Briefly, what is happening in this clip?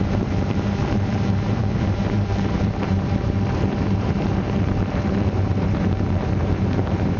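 Multirotor drone's motors and propellers running steadily in flight: a constant low buzzing hum heard from the drone's own camera, with some wind noise on the microphone.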